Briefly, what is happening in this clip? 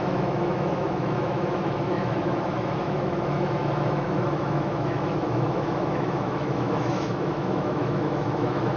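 Vehicle engines idling.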